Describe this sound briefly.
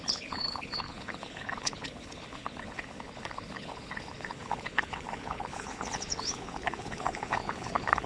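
Chicken and cauliflower rice boiling in a small pot on a canister gas stove.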